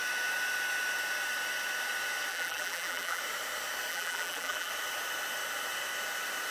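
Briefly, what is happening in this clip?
Handheld embossing heat tool running steadily, blowing hot air to melt gold embossing powder on a stamped paper label: an even fan rush with a thin steady whine.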